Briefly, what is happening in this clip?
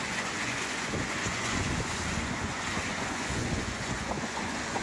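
Wind blowing across the microphone outdoors: a steady rushing noise with irregular low buffeting gusts.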